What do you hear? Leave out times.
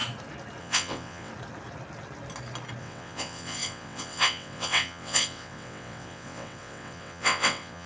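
Metal spoon clinking against a china plate and the rim of a stainless steel pan as shrimp are scooped and stirred into a coconut-milk vegetable stew. The clinks are sharp and scattered.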